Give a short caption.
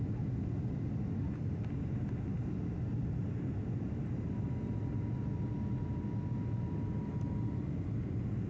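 Steady, deep cabin roar of a Boeing 757-300 airliner descending on approach, heard from a window seat beside the engine: jet engine and airflow noise.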